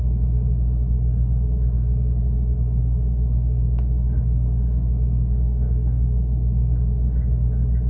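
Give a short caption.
Refrigerator running with a steady low hum, heard from inside the closed fridge, with a few faint clicks scattered through.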